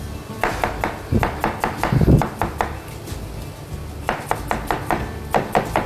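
Kitchen knife cutting vegetables into julienne strips on a cutting board: two runs of quick, sharp knife strokes with a short pause between them.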